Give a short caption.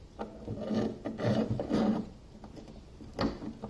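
Small workbench handling noises: a thin metal rod scraping and rubbing against a plastic bracket and heatsink as it is fitted, with a few sharp clicks.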